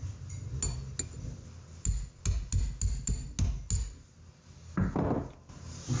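Hammer blows on a steel punch, driving roll pins out of the pinion shafts in a Farmall 300 torque amplifier planet carrier: a couple of sharp metallic taps, then a quick run of seven evenly spaced ringing strikes. Near the end a dog barks twice.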